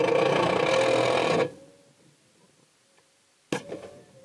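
Pneumatic wheel gun rattling loudly for about a second and a half during the pit-stop wheel change, then a single sharp click near the end.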